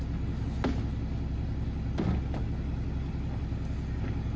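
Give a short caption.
Rear-loader garbage truck's diesel engine idling steadily while plastic bins are emptied into its hopper, each knocked against the hopper edge.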